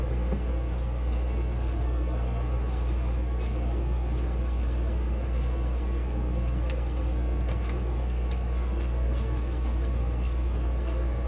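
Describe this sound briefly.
A steady low hum with a thin whine from a running kitchen appliance, under faint scattered clicks and rustles of fingers spreading brown sugar over cut acorn squash halves on a metal baking tray.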